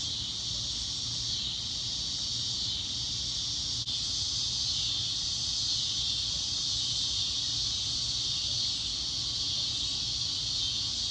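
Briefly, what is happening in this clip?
Steady, high-pitched trilling of an insect chorus, with a low rumble underneath.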